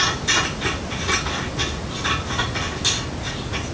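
Small metallic clicks and ticks, irregular at a few a second, from the brass inlet nut of an oxygen regulator being hand-threaded onto the cylinder valve. One click about three seconds in is a little louder.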